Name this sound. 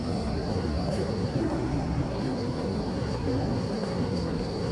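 insect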